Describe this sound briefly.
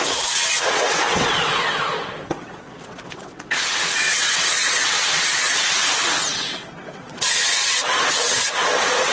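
Angle grinder grinding on a steel frame rail in several long runs, its pitch falling as it winds down between runs.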